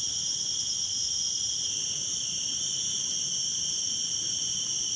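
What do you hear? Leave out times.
Loud insect chorus, crickets and cicadas, with several shrill tones held steady together.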